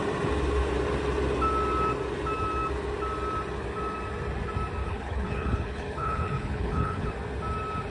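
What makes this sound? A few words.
skid steer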